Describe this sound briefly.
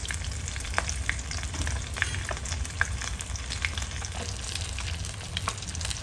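Whole silver barb shallow-frying in hot oil in a wok, sizzling and crackling steadily. The sizzle swells louder at times as a ladle pours the hot oil over the fish.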